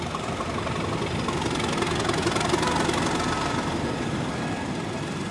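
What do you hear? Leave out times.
A steam train passing.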